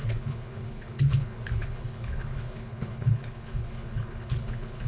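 Typing on a computer keyboard: scattered keystrokes, one louder about a second in, over a faint steady hum.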